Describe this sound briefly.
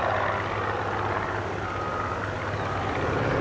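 Curtiss TP-40N Warhawk's Allison V-12 piston engine and propeller droning as the fighter flies low past.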